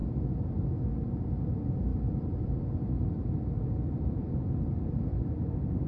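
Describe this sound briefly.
Steady engine and airflow noise inside the cabin of an Airbus A319-100 on its descent to land, heard from a window seat beside the wing-mounted engine, with a thin steady tone running through it.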